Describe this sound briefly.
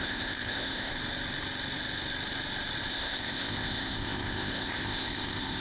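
Adventure motorcycle engine running on a dirt road, heard from the bike itself, the engine note rising and falling with the throttle.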